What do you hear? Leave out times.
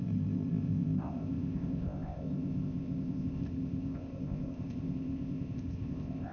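Steady low rumble of a moving sleeper train's carriage, heard from inside the coach.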